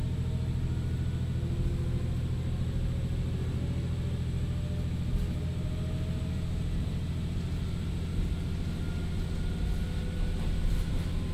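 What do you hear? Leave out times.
Inside a JR Kyushu KiHa 40 diesel railcar accelerating after pulling away. Its Komatsu SA6D125HE-1 diesel engine with a TACN-22-1600 transmission runs with a steady low drone under a whine that slowly rises in pitch as speed builds. Occasional clicks are heard.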